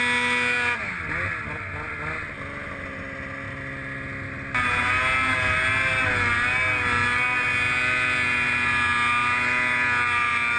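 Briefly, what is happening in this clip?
Snowmobile engine running hard at high, steady revs while pushing through deep powder.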